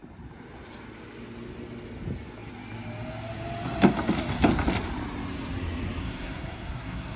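Cars driving across a railway level crossing, their engines and tyres making a steady hum, with two sharp thumps of tyres going over the rails about halfway through.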